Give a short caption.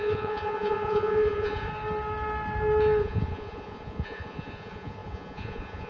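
Steam whistle of the approaching 1873 Mason Bogie locomotive Torch Lake, still out of sight.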